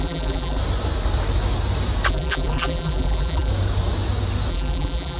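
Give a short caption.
Steady high-pitched drone of forest insects.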